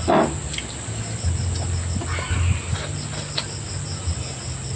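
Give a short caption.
Crickets trilling steadily on one high note.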